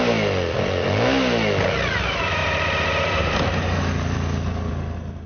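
Motorcycle engine revved twice, then dropping in pitch and settling into a steady idle that fades out near the end.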